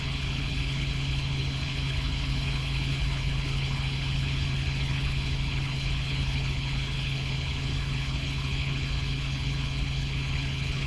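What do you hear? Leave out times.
Light helicopter in cruise flight, heard from inside the cabin: a steady drone of engine and rotor with a strong constant low hum over a rush of air.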